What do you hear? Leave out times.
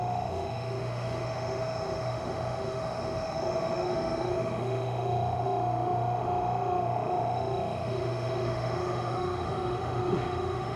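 Laboratory mixer's electric motor running steadily, spinning a disc impeller in a pot of water, with a steady whine over a low hum.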